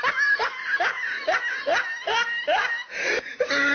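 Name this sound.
laughter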